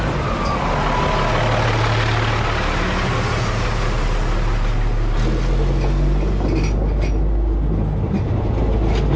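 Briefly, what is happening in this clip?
Diesel railcar train rolling slowly directly overhead: steel wheels running on the rails over a steady low engine drone.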